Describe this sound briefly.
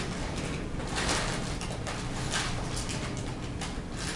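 A cat chewing food off a hardwood floor.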